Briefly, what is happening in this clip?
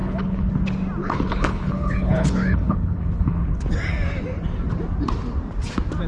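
Tennis rallying on an outdoor hard court: sharp pops of rackets striking the ball and the ball bouncing, at irregular intervals, with voices in the gaps.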